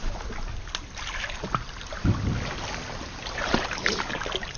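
Shallow seawater lapping and trickling at the edge of a rocky shore, with a few small clicks and a brief low thud a little over two seconds in.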